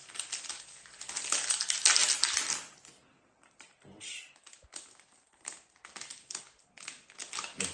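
Crinkling and rustling of a plastic packet of dry seasoning being handled and opened. The loudest rustle comes about one to two seconds in, followed by scattered short crackles and taps.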